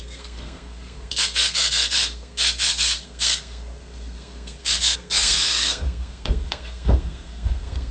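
Aerosol hair-product can sprayed in a series of short hissing bursts, about five in all, the last the longest.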